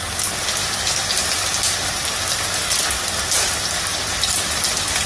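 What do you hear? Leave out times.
Battered fish shallow-frying in hot sunflower oil in a pan.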